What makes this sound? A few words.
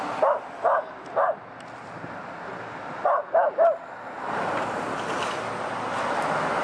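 dog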